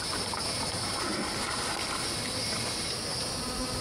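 A few faint clicks and rustles of handling in the first two seconds, the sharpest about two seconds in, over a steady high drone of insects.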